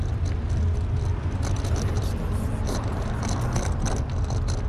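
Wind rumbling steadily on the microphone of a camera carried on a moving bicycle, with road traffic passing and scattered light ticks.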